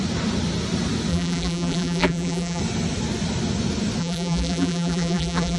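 Steady low hum of running workshop machinery, with a few short clicks and scrapes as a screwdriver works hardened glue out of an edgebander's metal glue pot.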